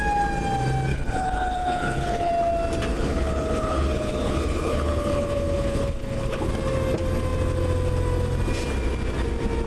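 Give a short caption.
Federal Q mechanical siren winding down: one long wail whose pitch falls slowly and evenly, heard from inside the fire engine's cab over the truck's steady engine rumble.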